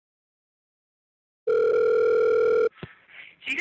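Telephone ringing tone heard down the line: one loud, steady ring of a little over a second that cuts off sharply. A click follows as the call is answered, then line hiss and a voice coming on near the end.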